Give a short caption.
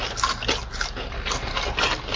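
Close-up chewing and crunching of fried food, onion rings, fries and a burger, with many short crackles and mouth clicks, over a steady low hum.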